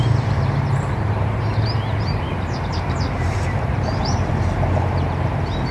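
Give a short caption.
Outdoor ambience.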